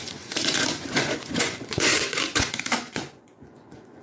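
Packing tape and plastic wrap on a cardboard box crinkling and tearing as they are pulled at by hand, in an irregular run of crackles that is loudest about two seconds in and stops a little after three seconds.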